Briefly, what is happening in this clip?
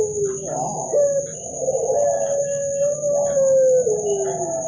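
White puter pelung dove cooing.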